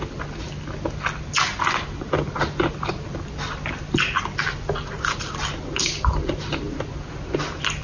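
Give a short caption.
A person chewing a lettuce-wrap taco up close: faint, irregular wet crunches and mouth clicks.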